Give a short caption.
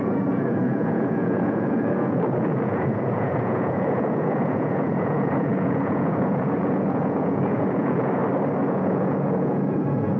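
Steady, dense drone of multi-engine bomber aircraft, dull and lacking highs as on an old film soundtrack, holding an even level throughout.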